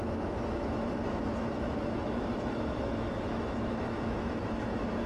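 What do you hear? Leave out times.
Steady background noise, an even rumble and hiss with a constant low hum, unchanging throughout.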